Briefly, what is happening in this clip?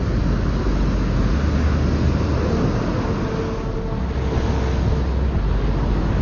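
Surf breaking and washing up a sandy beach, with strong wind buffeting the microphone in an uneven low rumble.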